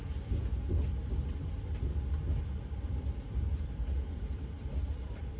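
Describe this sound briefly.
Running noise inside a moving Argo Dwipangga New Generation passenger train coach: a steady low rumble with scattered faint clicks and rattles.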